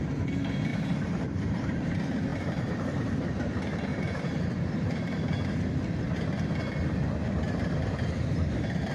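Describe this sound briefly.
Norfolk Southern freight train led by ES44AC locomotive 3650 sounding its air horn for a grade crossing.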